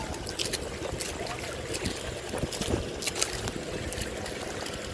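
A small boat's motor runs steadily, with water splashing against the wooden outrigger hull in short, irregular slaps.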